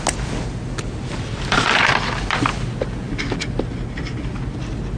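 Paper rustling as contract pages in a folder are handled and turned, with a few light clicks and taps. The rustle is loudest about two seconds in.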